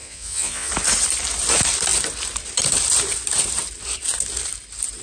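Dry bamboo leaf litter crackling and rustling as a knife blade works at the base of a wild bamboo shoot, with a few sharp knocks of the cutting, the loudest about one and a half and two and a half seconds in.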